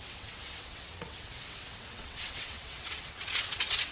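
Paper rustling as pages are handled at a pulpit microphone: a few soft rustles in the second half over quiet room tone.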